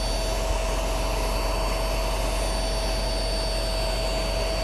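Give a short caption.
Handheld electric paint spray gun (Pekiya-kun) running with a steady whine while spraying paint.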